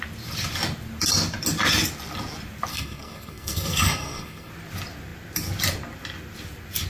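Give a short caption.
A fork tossing dressed shredded cabbage and carrot coleslaw in a bowl: soft, irregular rustles and scrapes.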